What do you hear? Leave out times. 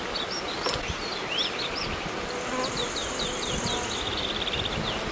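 Small birds chirping and singing in short, high notes and trills.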